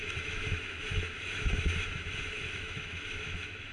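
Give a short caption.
Mountain bike descending fast on a rough, broken-tarmac track: tyre rumble and wind rushing over the GoPro's microphone, with repeated sharp knocks as the bike hits bumps and potholes.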